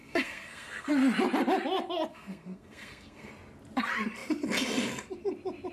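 People laughing: a wavering, pitched laugh about half a second in, then a longer breathy burst of laughter past the middle.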